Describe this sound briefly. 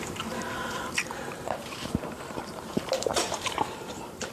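Close-up eating sounds from two people eating fufu and soup with their hands: chewing, lip smacks and wet mouth clicks.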